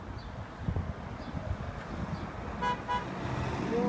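Two short car-horn toots about three seconds in, over the low rumble of street traffic, with a steadier engine hum coming up near the end.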